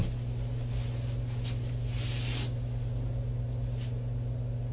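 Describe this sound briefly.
Steady low hum from a room surveillance microphone, with a few short sounds of a person moving about.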